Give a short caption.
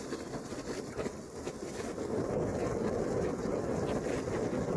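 Steady rushing of wind and rain on a bicycle-mounted camera riding through heavy rain, with many small ticks of raindrops striking the camera.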